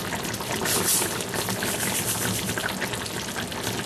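Braising liquid simmering and bubbling steadily around salmon in an open claypot, with a short scrape of a metal spoon against the pot about a second in.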